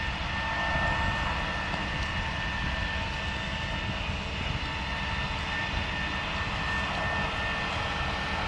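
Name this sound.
crane engine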